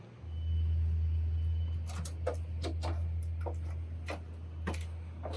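Footsteps climbing a portable aircraft boarding ladder, a series of uneven knocks and clanks on the steps, over a steady low hum.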